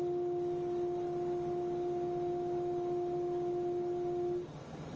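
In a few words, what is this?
railbus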